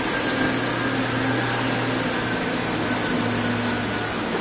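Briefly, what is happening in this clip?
Bagging plant machinery running: a loud, steady mechanical noise with a low hum that fades in and out.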